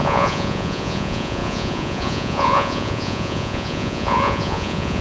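An animal calling three times, a short call about every two seconds, over a steady low hum.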